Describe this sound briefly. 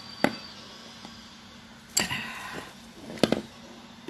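Scattered sharp clicks and clinks of a screwdriver and small metal parts against an electric fan's motor housing as it is worked on by hand.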